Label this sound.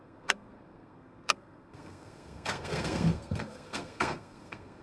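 clicks and rustling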